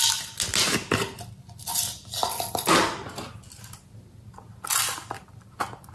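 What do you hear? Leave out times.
Hands handling plastic slime containers and toys.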